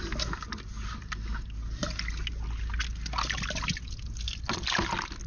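Muddy water in a dug-out hole sloshing and trickling as hands work in it, with small wet splashes and drips throughout and a few sharper splashes about four and a half seconds in.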